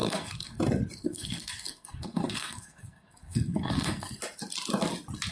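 Kitchen knife cutting through a corrugated cardboard parcel box and its tape: irregular scraping, crackling and ripping, with a short pause about halfway through.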